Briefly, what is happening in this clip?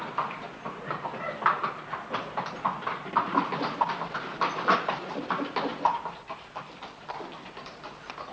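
Horse-drawn hay cart on a cobbled village street: hooves clopping and the cart clattering in a busy, irregular run of knocks.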